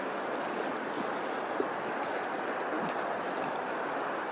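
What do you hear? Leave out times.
Steady wash of rippling open water lapping.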